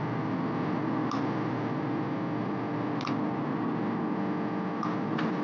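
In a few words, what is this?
spoon clinking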